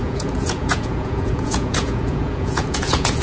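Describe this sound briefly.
Deck of oracle cards being shuffled by hand.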